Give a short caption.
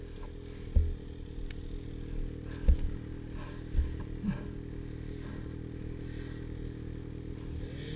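Snowmobile engine idling steadily.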